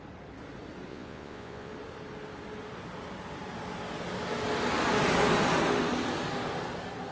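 Amtrak Acela Express trainset passing a station platform: a rushing noise with faint steady whining tones that swells to a loud peak about five seconds in, then fades.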